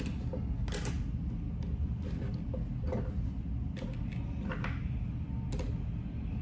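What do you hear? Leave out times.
Small clicks, taps and scrapes from hands working electrical wiring: cables being handled and a screwdriver turning terminal screws on a breaker and a plastic lamp holder.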